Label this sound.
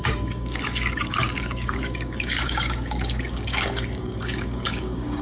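pouring liquid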